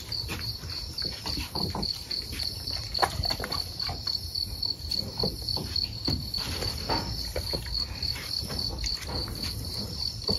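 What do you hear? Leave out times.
Crickets chirping: a steady, high, evenly pulsed chirping that runs on without a break, with faint scattered clicks and knocks beneath it.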